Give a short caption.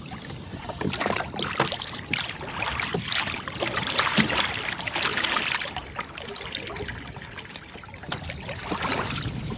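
Oars of a rowboat stroking through the water at a steady pace.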